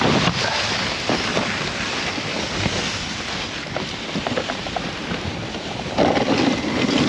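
Dog sled runners sliding and scraping over hard, uneven snow, giving a steady rough hiss with small clicks and knocks, mixed with wind on the microphone. The sound grows louder about five and a half seconds in.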